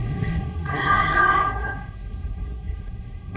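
Car driving through deep standing floodwater on the road, water spraying up against the windshield over a steady low rush of tyres and water. A person's single drawn-out exclamation rises and falls about a second in.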